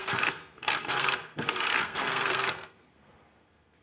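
Old desk telephone being worked to place a call: four short mechanical whirring spins in quick succession, then it falls quiet.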